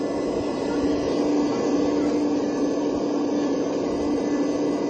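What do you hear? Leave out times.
Electric motors of a scale-model RC crawler excavator whirring steadily as it works its boom and bucket in sand, a constant mid-pitched hum.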